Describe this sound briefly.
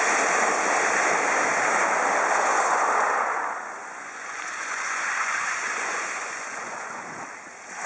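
Small waves breaking and washing up a beach of rounded pebbles.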